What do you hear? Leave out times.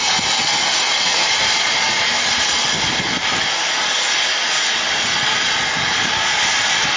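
Steam locomotives LNWR coal tank 0-6-2T No. 1054 and Midland Railway 4F 0-6-0 No. 43924 letting off steam in a loud, steady hiss, with no exhaust beat.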